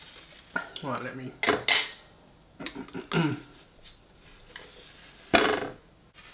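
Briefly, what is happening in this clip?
Metal slotted spatula scraping and clinking against a glass baking dish and a ceramic plate while fisherman's pie is dished up: several separate scrapes and knocks.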